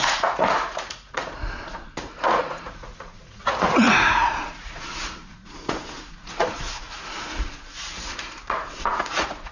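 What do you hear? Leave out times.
Scrap aluminum and other clutter being picked up, moved and set down: a long string of irregular thunks, clanks and knocks.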